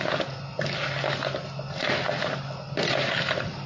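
A spoon stirring thick gram-flour batter with sliced potato and onion in a plastic bowl: repeated scraping strokes, with sharper knocks of the spoon against the bowl about two and three seconds in. A low steady hum runs underneath.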